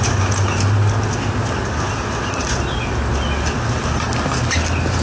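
Raccoon gnawing and pawing at a rope, small scattered clicks and scratches over a steady low hum, with a few faint high chirps.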